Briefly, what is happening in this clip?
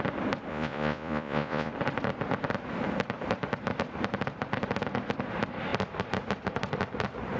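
Fireworks display.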